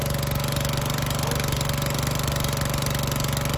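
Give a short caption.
Snapper riding mower's small gasoline engine running steadily just after starting.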